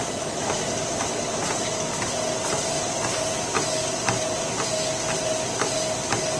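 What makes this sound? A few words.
treadmill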